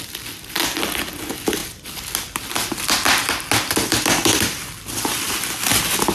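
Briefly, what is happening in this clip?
Hands tearing and crinkling a plastic bubble-wrap mailer bag.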